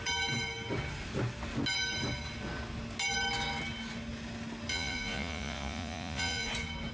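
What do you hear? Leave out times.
A steam passenger train pulls out past the platform.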